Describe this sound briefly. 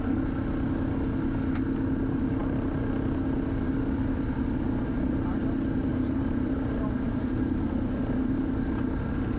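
The Douglas DC-3's twin Pratt & Whitney radial engines running steadily at low power, a loud, even drone as the aircraft taxis. It is heard from inside the cockpit with the sliding side windows slightly open.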